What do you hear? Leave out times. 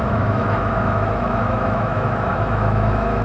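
Engine of a Kellfri towable backhoe running steadily, heard from inside its cab, its low hum swelling and easing as the boom and bucket dig.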